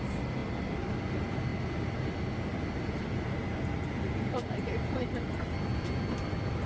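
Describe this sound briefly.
Steady drone of an airliner cabin: a constant hum with a faint high whine over an even rushing noise, heard from inside the cabin.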